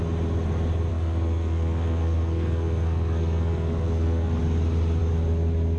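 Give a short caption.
Cessna 172's piston engine and propeller running at steady cruise power, a loud, even drone heard inside the cabin.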